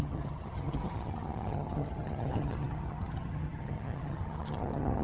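Wind buffeting the microphone, an uneven low rumble over a steady outdoor hiss.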